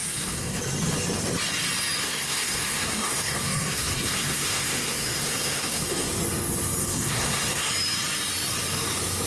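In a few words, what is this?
passenger train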